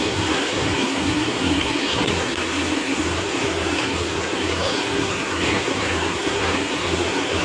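Steady room background noise: a hiss with a low hum that pulses about one and a half times a second, and one sharp click about two seconds in.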